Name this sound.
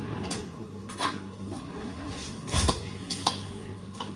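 cutlery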